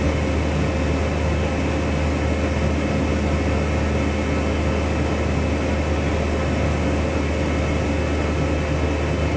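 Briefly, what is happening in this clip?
A ship's engines and machinery running with a steady, loud low drone and a constant hum layered over it.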